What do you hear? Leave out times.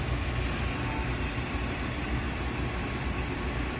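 Franke bean-to-cup coffee machine running after a drink is started.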